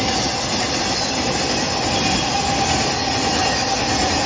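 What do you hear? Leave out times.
A train of BTPN oil tank wagons running past at speed close by.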